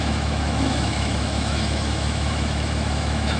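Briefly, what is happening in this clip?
Massey Ferguson 5245 tractor engine running steadily, driving a paddy thresher as paddy is fed through it: a continuous low mechanical drone.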